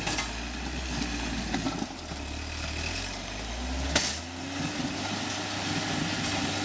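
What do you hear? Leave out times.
Rock-crawling buggy's engine working at low speed as it crawls up a steep rock face, with a low rumble that rises and falls in revs as the driver feeds throttle.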